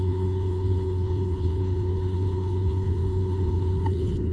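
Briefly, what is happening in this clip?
A steady low machine hum, like an engine running, during TIG welding on stainless steel pipe.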